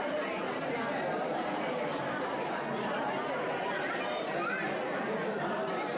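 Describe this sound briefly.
Many people talking at once, a steady crowd chatter echoing in a large hall.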